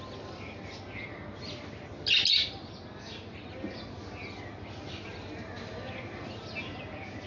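Budgerigars chirping softly and intermittently, with one loud, sharp double call about two seconds in.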